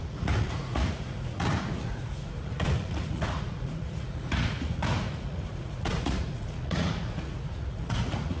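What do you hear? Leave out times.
Gloved punches and kicks landing on boxing gloves and shin guards as two fighters trade jab-cross-hook and kick combinations, the strikes caught or blocked.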